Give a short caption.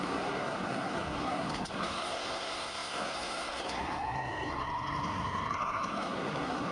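Electric-motor disc wood chipper running and chipping logs.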